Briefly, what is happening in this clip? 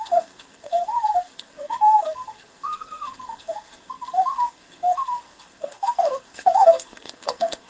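A person whistling a tune in short, sliding notes, one after another with little pauses between phrases.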